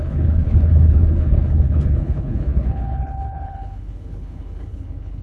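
2019 Ram 1500 engine and drivetrain rumble heard from inside the cab as the truck crawls along with its transmission stuck in first gear after a jump start; the rumble fades as the truck slows to a stop and settles to a quieter hum. About two and a half seconds in, a single steady beep sounds for about a second.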